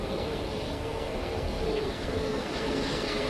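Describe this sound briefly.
A van's engine running steadily as it drives across open ground, with many small birds chirping high and busily throughout.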